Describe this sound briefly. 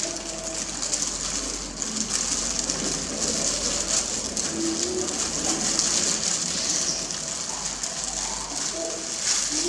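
Plastic food-prep gloves crinkling and rustling as hands roll a rice-paper spring roll. Short low cooing calls come and go underneath.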